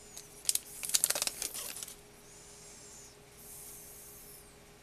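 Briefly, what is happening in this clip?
A trading card pack's wrapper being torn and crinkled.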